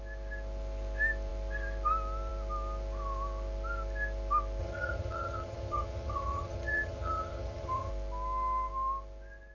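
A whistled tune, one note at a time with small slides between notes, over a steady low droning accompaniment. It fades in at the start and cuts off abruptly near the end.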